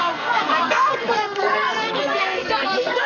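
Several people talking over one another, their voices overlapping into a chatter.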